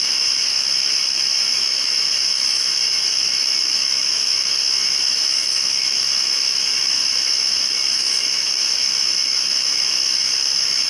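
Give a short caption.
Steady late-summer night chorus of crickets and other insects, a continuous high trill that never lets up.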